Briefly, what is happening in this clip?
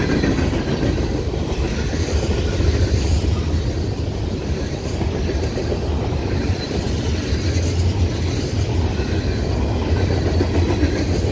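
Norfolk Southern freight train passing at close range: a steady rumble and clatter of freight-car wheels running over the rails as a long string of cars rolls by.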